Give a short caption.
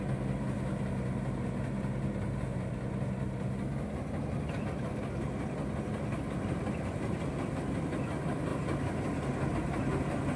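Tractor-mounted combine harvester running, powered by a Mahindra Arjun Novo 605 DI tractor: a steady engine hum under the noise of the threshing machinery.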